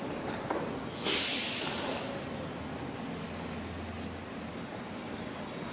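Steady city street traffic noise, with a short sharp hiss about one and a half seconds in and a low engine hum passing shortly after.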